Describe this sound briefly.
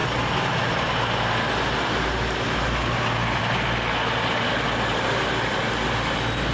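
Diesel passenger trains: a Class 222 Meridian diesel multiple unit approaching.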